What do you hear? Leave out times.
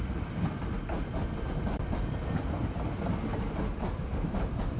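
Electric train accelerating past on the rails.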